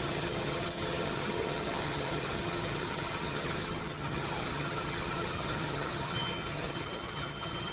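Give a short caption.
London Underground 1992 Stock train heard from inside the carriage as it slows into a station: a steady running rumble.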